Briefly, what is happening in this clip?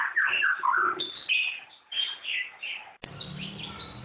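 A caged songbird singing: rapid runs of short, downward-sweeping whistled notes in varied phrases, separated by brief pauses.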